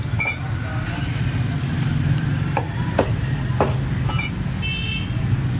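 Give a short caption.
Butcher's cleaver chopping chicken on a wooden chopping block: about half a dozen sharp, irregular chops over a steady low hum and background chatter.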